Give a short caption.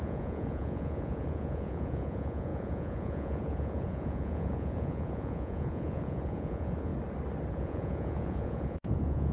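Steady low rumble inside a lorry's cab cruising on a motorway: engine and tyre noise.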